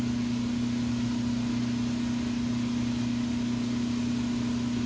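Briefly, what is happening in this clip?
Steady low electrical machine hum in a machine shop.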